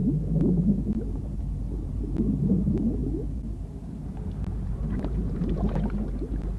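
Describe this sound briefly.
Underwater gurgling from a scuba diver's exhaled bubbles.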